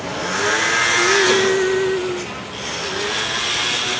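A car passing on the street, its engine and tyre noise swelling to a peak about one and a half seconds in and then fading.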